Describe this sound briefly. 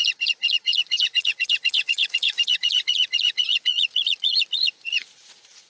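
Ospreys calling.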